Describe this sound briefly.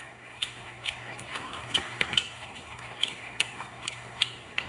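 Close-miked mukbang eating sounds: irregular small clicks and crackles as a grilled lobster tail's shell is pulled apart by hand, with wet mouth noises.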